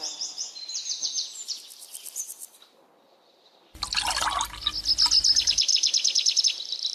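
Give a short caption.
Songbird calling in bursts.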